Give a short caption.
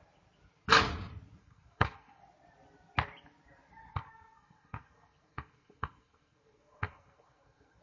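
A basketball on a concrete court.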